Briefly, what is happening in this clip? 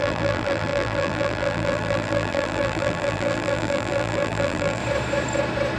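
Small geared-head metal lathe running under power and turning a test piece, its headstock gears giving a steady hum and a whine that pulses rapidly and evenly with the spindle; the gear noise is the kind the owner later tries to smooth by changing to another gear.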